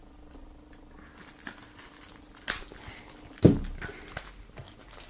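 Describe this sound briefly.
Plastic shrink-wrap being slit and peeled off a CD jewel case.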